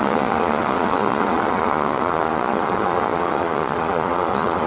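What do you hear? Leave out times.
Great Western Railway High Speed Train running away along the line, its Class 43 power car's MTU diesel engine and wheel noise making a steady drone that slowly fades as it recedes.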